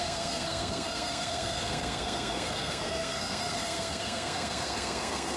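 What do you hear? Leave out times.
BNSF freight train's cars rolling past close by: a loud, steady rumble with a continuous high squeal from the wheels on the rail.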